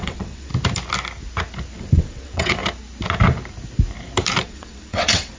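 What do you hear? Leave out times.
Keycaps being pried off a mechanical keyboard with a plastic ruler: irregular sharp plastic clicks and clacks as the caps pop off their switches and knock against the board.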